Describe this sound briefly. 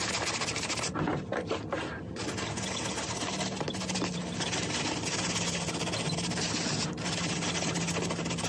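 Small bristle brush scrubbing shampoo lather into wet suede: a steady scrubbing hiss of bristles over the nap, broken by a few short pauses.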